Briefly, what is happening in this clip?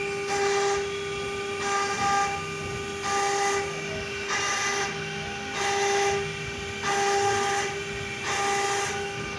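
CNC stone router's spindle running with a steady high whine while its bit engraves a stone slab under water coolant.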